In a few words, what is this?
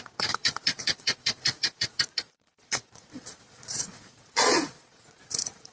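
knife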